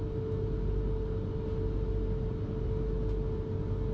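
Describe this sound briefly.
South Western Railway suburban electric train running at a steady speed, heard from inside a coach: an even rumble of wheels on track with a slow regular pulsing, and a constant whining tone.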